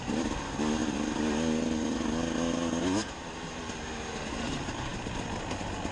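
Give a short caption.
Enduro dirt bike engine running under way on a dirt trail, its revs rising and falling with the throttle.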